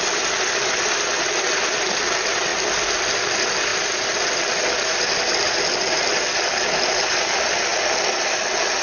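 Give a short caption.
Brastemp Eggo mini washing machine filling with water: a steady, unbroken hiss of water rushing into the tub and onto the soapy load.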